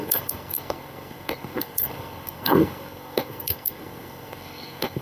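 About nine faint, irregularly spaced clicks of a computer keyboard and mouse as code is edited.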